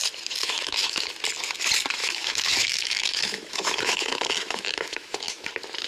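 Num Noms Lights cardboard blind box being opened by hand, its packaging crinkling and crackling with scattered clicks, loudest a little past the middle.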